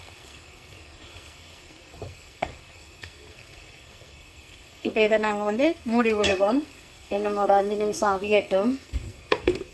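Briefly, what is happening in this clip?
Wooden spatula stirring liver, onion and tomato in a nonstick frying pan over a steady faint sizzle, with irregular sharp knocks and scrapes of the spatula against the pan.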